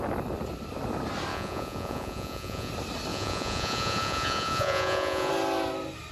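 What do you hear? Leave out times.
Florida East Coast Railway freight train led by GE ES44C4 locomotives, rumbling up to a grade crossing.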